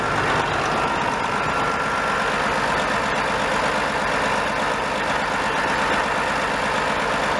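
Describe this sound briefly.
Detroit Diesel Series 60 12.7-litre inline-six turbo diesel in a 1994 Kenworth T600 truck, idling steadily.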